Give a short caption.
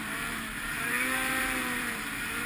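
Snowmobile engine running hard, its revs rising and falling over and over as the sled rides across snow.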